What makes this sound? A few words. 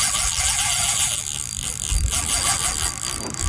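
fishing reel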